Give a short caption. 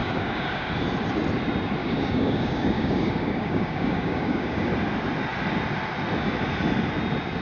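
Airbus A380-800's four turbofan engines at low thrust as the airliner taxis along the runway: a steady jet whine over a rumble.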